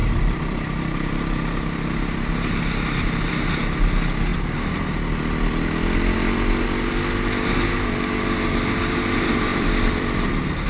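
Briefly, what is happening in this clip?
Single-cylinder four-stroke engine of a Honda CRF250X trail bike running under way, its pitch rising and falling as the rider accelerates and eases off, heard from the rider's own bike with a low rumble of wind on the helmet camera.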